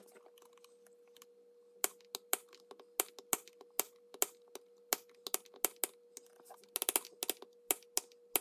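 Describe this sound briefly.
Small hammer tapping brads into the back of an oak picture frame to hold the hardboard backer in place.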